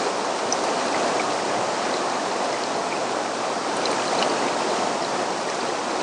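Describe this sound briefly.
Steady rushing of a mountain stream, an even hiss that doesn't change.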